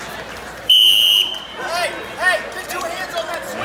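A short, shrill, steady signal tone lasting about half a second, about a second in, marking the end of a high school wrestling bout by a fall. Shouts and chatter from the gym crowd follow it.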